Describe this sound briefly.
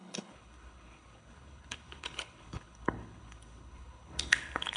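Handling noise of slime-making: scattered sharp clicks and light knocks of plastic containers against a plastic tray as coloured slime is squeezed onto clear slime.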